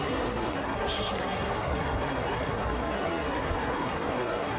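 Distant Boeing 747 jet engines, a steady rumbling roar mixed with wind on the microphone; the level drops slightly under a second in.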